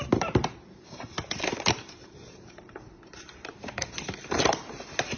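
A capuchin monkey knocking and scraping a silicone spatula against a glass measuring cup, with utensils clattering on the counter: a run of sharp clicks and taps in three short flurries.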